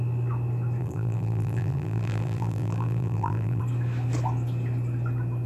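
Aquarium filter running: a steady low hum, with small drips of water plipping now and then.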